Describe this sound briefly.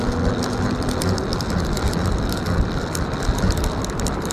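Penn Squidder 140 conventional reel being cranked to wind in a small hooked coalfish, its gears and ratchet giving a rapid run of fine clicks. A steady low rumble sits underneath.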